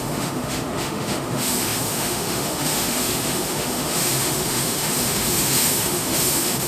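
Hand trigger spray bottle spritzing a water and apple cider vinegar mix onto ribs in a hot pellet grill. At first it is a run of short sprays; from about a second in it becomes a longer, high hiss that swells in several pulses. A steady low hum runs underneath.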